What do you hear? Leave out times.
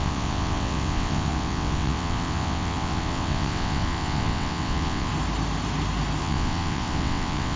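Heavy machinery engine running steadily at idle, an even low drone that does not change.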